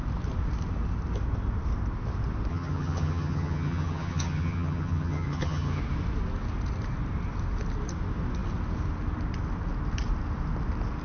Pirita Beach Tallinn, forest movements
recording from the Sonic Surveys of Tallinn workshop, May 2010